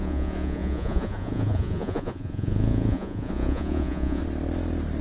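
Sport motorcycle engine running steadily while riding over a rough, stony trail, with a single sharp knock about one and a half seconds in.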